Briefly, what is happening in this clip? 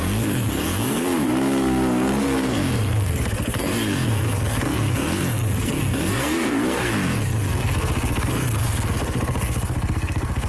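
Kawasaki KX snowbike engine revved hard, close to the microphone, while the bike is bogged in deep snow.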